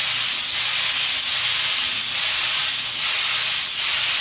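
Small handheld electric grinder grinding steel bar grating: a steady grinding hiss with a faint high whine.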